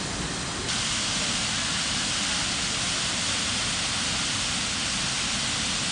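Water gushing out of a concrete dam outlet and pouring into a river: a steady rushing that starts abruptly about a second in. Before it, a low rumbling noise.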